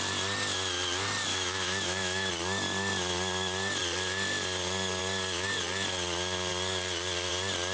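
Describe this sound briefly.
Small engine of a CY80 walk-behind power tiller running steadily under load while its rotary tines break up dry, cloddy soil; the engine note wavers slightly up and down as the load changes.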